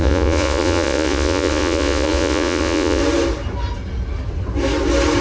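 Steam whistle of Southern Railway 2-8-0 locomotive 630 blowing a long blast of about three seconds, then, after a break of about a second, starting a second blast, over the steady low rumble of the train rolling along.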